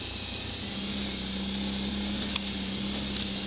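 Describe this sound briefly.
Quad (ATV) engine running steadily while riding a snowy trail.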